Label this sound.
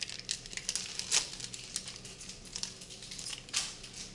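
foil wrapper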